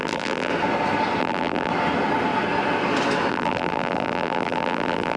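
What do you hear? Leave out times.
Hot oil sizzling steadily in a wide kadai as batter fritters deep-fry, with a few sharp clinks of a perforated steel skimmer against steel vessels.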